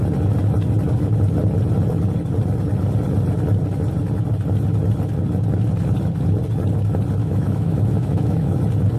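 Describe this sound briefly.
Ford Taurus's 3.0L Vulcan V6, stroked to 3.3L with a stage 1 camshaft, idling steadily during a cold start. It is heard at the tailpipes through a free-flowing aftermarket exhaust: Jones Flow Pack muffler, third catalytic converter deleted, 3-inch center section.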